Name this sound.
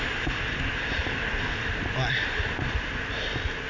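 vehicle horn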